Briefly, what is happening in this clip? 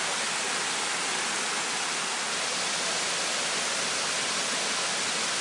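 Waterfall cascading over rock tiers into pools: a steady, even rush of falling water.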